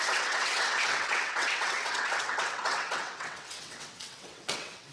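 Audience applause that thins out and fades over the last two seconds, with one sharp knock near the end.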